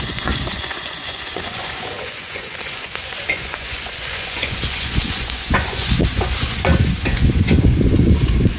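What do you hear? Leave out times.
Pieces of lamb liver, lung and heart sizzling as they fry in a wide black metal pan, stirred and scraped with a wooden spatula.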